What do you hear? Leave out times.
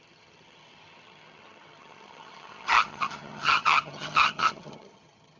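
Ford EcoSport SE TDCi diesel SUV approaching along a road, its engine and tyre noise growing slowly louder as it nears.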